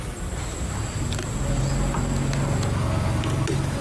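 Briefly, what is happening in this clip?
Scattered light clicks and taps of a metal knife and fork touching the plate and the firm jelly dessert, about eight in all.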